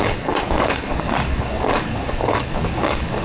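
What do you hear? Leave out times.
Close-miked crunchy chewing of a frozen chocolate sweet.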